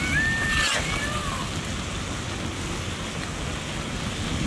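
Prawn masala sizzling steadily on a hot iron tawa over a wood fire. There is a short, louder burst of noise about a second in, and a bird chirps a few times in the first second.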